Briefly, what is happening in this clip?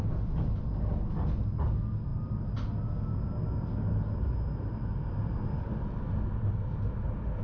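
Tram running along the track, heard from inside the car: a steady low rumble with frequent sharp clacks as the wheels pass over rail joints and switches.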